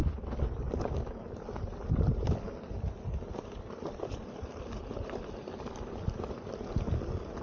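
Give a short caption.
Electric unicycle rolling over a loose, stony dirt track.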